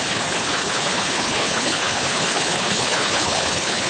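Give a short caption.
Heavy thunderstorm rain pouring steadily: a dense, even hiss with no thunderclaps.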